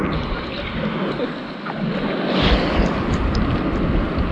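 Water lapping and splashing against a river kayak's hull, with wind buffeting the microphone, heavier from about halfway through.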